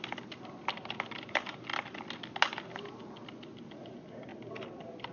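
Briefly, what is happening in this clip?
Typing on a computer keyboard.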